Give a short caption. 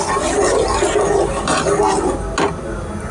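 Steel ladle stirring milk and sugar as they boil down in a kadai, a low scraping rustle broken by a few sharp clinks of the ladle against the pan.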